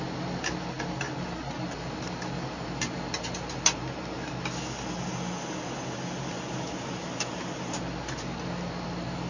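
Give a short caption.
Metal spatulas knocking and scraping on the frozen plate of a rolled ice cream machine.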